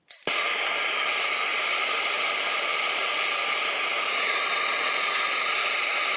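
Handheld blowtorch flame hissing steadily as it preheats an aluminum casting mold. It starts abruptly just under half a second in and holds an even level throughout.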